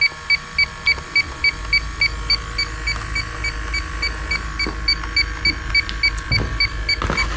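Inficon D-TEK Stratus refrigerant leak detector alarming with a steady run of short high beeps, about four a second, as it reads about 21 ppm. The owner suspects that it is sensing something that isn't there, a false reading.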